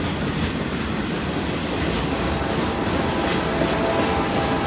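Loaded freight-train flatcars rolling past close by: a steady rumble with wheels clicking over the rail joints. A faint thin squeal joins in about three seconds in.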